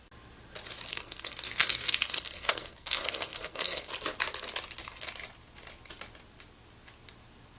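A sealed pack of 1992 Country Classics trading cards being torn open by hand: its shiny plastic wrapper crinkles for about four and a half seconds, starting about half a second in, then trails off into a few light ticks.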